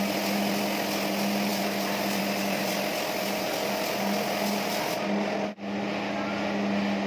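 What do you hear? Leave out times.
Steady motor running for a paint spray gun, with a hum of several even tones.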